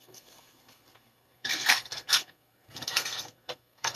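Model ship kit parts being handled on a workbench: a few short bouts of rubbing and scraping in the second half, from the flag sheet and the spools of rigging thread beside the parts tray.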